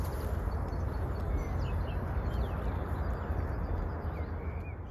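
Outdoor field ambience: a steady low rumble and hiss with a few faint bird chirps, fading out near the end.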